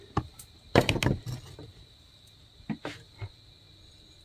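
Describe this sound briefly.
Large kitchen knife slicing tomatoes and knocking on a chopping board: irregular sharp knocks.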